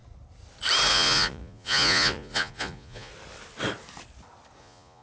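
Cordless power drill running in two short bursts about a second apart, the second with a wavering pitch, followed by a few light clicks.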